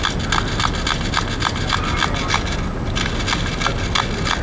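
Sharp clicks repeating evenly at about three to four a second, in two runs with a short pause around the middle.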